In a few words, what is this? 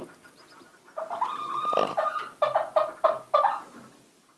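chicken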